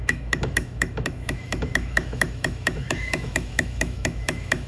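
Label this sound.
graver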